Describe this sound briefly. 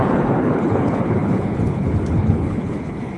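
Thunder over steady rain.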